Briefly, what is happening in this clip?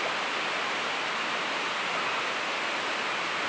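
Steady rushing of a shallow, rocky river's flowing water.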